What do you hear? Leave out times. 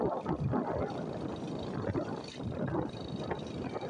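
Steady road-traffic noise heard from a vehicle moving along a town road: engine and road rumble.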